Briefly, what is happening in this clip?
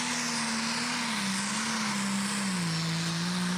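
Turbocharged diesel engine of an International 1466 pulling tractor running flat out under load while it drags the sled, with a faint high whine over a dense hiss.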